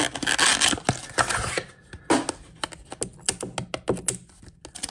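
Foil wrapper crinkling as it is pulled off a small plastic blind-box capsule, followed by a run of small clicks and taps of fingers on the plastic, with crinkling again near the end.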